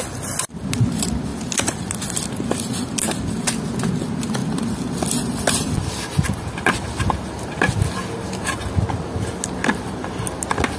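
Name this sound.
hand saw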